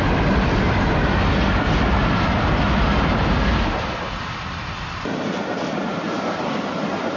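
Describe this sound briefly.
Pakistan Railways passenger coaches rolling past on the rails over a short concrete canal bridge, wheels clattering on the track.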